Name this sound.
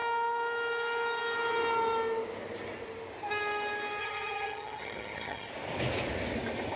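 train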